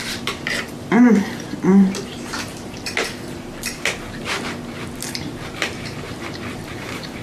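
Knife and fork clicking and scraping on a ceramic plate as a steak is cut, in scattered short strokes. About a second in and again a second later come two short hummed "mm" sounds from the eater, the loudest sounds here.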